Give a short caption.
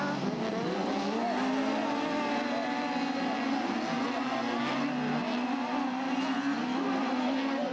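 Several 1600 cc autocross buggies racing together on a dirt track, their engines overlapping and revving up and down as they accelerate and lift for the corners.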